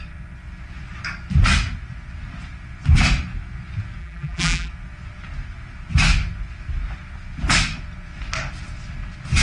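Sharp, short swishing snaps from a Taekwon-Do practitioner's techniques as he performs a pattern, one with each move, about every second and a half, with a few fainter ones between.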